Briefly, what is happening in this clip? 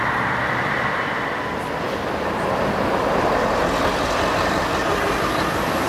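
A large vehicle running steadily.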